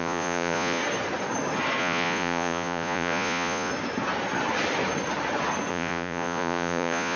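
Food-processing conveyor line running steadily: a loud, even machine clatter with short faint high squeaks recurring every half second or so.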